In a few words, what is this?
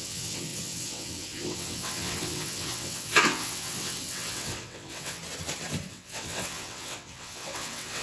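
kitchen tap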